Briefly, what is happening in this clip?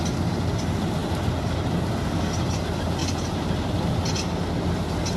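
Gill Preet self-propelled combine harvester running steadily while cutting mustard: an unbroken engine and threshing drone with a constant low hum.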